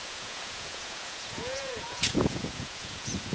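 Footsteps on a dirt path over faint outdoor hiss. About halfway through comes a short rising-and-falling call, followed by a few brief voice-like sounds and a sharp click.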